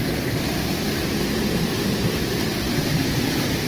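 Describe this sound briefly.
Shallow stream rushing steadily over rocks and pebbles.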